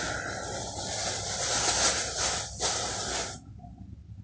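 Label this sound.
hiss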